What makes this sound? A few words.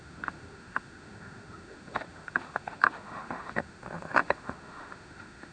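clicks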